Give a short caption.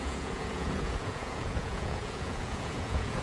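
Steady noise of a scooter moving along a rain-soaked road in heavy rain: the motor, tyres on the wet tarmac and the rain blend into one even rush.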